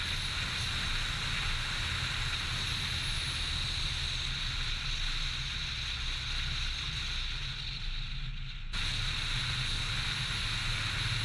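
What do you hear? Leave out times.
Steady driving noise of a Volvo 740/940-series sedan on the road: a low engine and tyre rumble under a hiss of wind and road noise.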